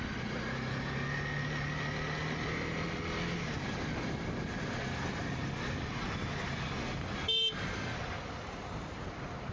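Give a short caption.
Motorcycle running at low speed in city traffic, recorded from the rider's seat: engine note with road and wind noise.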